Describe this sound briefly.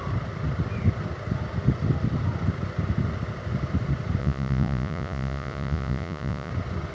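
Steady low rumbling noise, flickering rapidly, of air buffeting the microphone.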